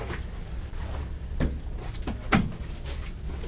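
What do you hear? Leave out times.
A chair being carried in and set down at a small table: a series of knocks and clunks.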